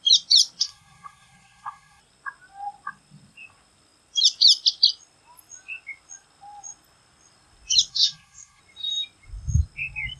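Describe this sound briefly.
Bengal bush lark calling.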